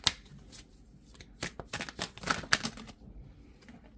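A deck of tarot cards being shuffled by hand, the cards flicking and clicking against each other in short runs at the start and again around the middle, going quiet about three seconds in.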